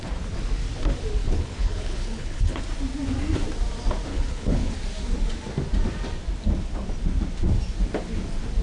dry landscape garden, Daisen-in, Kyoto - walking the wooden floor
Kyoto, Kyoto Prefecture, Japan, 3 November 2014